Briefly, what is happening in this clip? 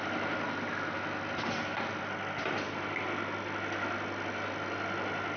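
Automatic tapping machine with indexing table and vibrating bowl and linear feeders running: a steady low buzz and a steady high whine.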